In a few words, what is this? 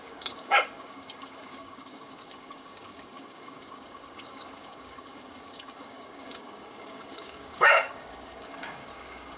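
dog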